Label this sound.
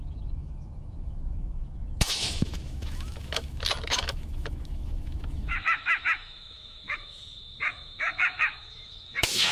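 rifle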